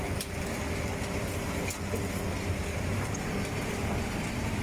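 French fry production line machinery running: mesh-belt conveyors and their motors make a steady low hum, with a few light clicks and rattles.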